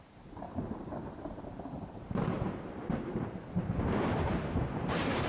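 Thunderstorm with rain: low thunder rumbling and building, sharp cracks around the middle, then a louder, longer rolling crash with a bright hiss near the end.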